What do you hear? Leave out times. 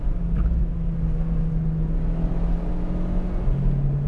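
Honda Civic Si's K20 four-cylinder engine under hard track driving, heard from inside the cabin, its note climbing and dropping with throttle and gear changes.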